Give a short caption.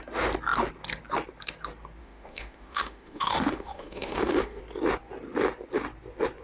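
Close-up crunching and chewing of Chicharron ni Mang Juan puffed snack chips: runs of sharp, crisp crackles with short pauses between mouthfuls. The foil snack bag rustles as a hand reaches in for more.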